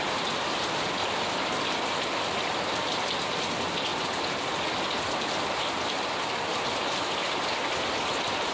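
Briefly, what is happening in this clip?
Heavy rain falling steadily in a summer rainstorm, with many sharp ticks of individual drops striking close by.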